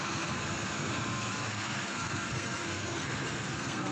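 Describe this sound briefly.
Chicken satay skewers sizzling over glowing charcoal in an open trough grill: a steady hiss with faint crackles, over a low rumble.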